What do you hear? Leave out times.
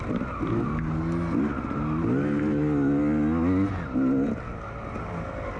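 Dirt bike engine revving in repeated bursts of throttle, the pitch climbing and dropping with each burst and easing off briefly between them.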